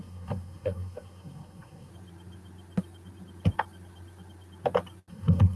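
A steady low electrical hum with scattered small clicks and knocks, the loudest coming in a pair near the end.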